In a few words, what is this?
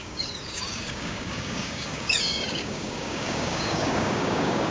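ocean waves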